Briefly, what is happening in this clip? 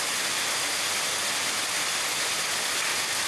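Steady heavy rain, a continuous even hiss.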